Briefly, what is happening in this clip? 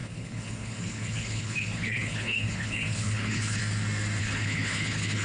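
Outdoor ambience with a steady low hum.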